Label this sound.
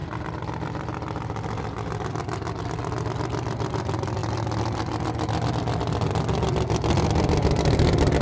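drag car engine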